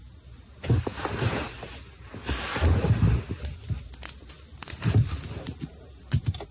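Handling noise on a smartphone held close to its own microphone: two spells of rubbing and brushing, then a run of sharp taps and clicks from fingers on the phone.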